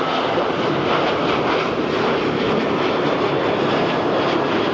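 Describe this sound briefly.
Jet engine noise from a Delta Boeing 737 climbing out after takeoff.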